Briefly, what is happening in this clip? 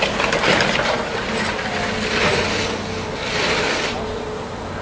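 An excavator's grapple crushing the roof and body of a Mercedes-Benz SLS AMG: sheet metal crunching, cracking and popping under the jaws, over a steady hum.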